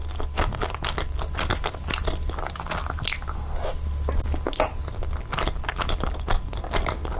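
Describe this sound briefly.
Close-miked chewing and biting of mitarashi dango, chewy glutinous rice dumplings in a sticky sweet soy glaze, with many sharp mouth clicks throughout.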